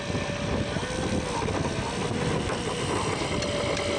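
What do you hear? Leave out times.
Electric motor and propeller of a giant RC biplane whining.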